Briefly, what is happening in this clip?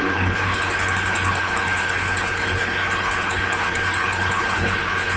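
Steady electrical hum and hiss from a desktop recording setup.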